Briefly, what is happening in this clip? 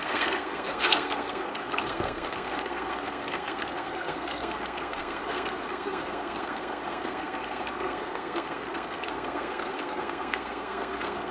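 Bologna slices sizzling in hot oil in a stainless steel frying pan, a steady crackling fry.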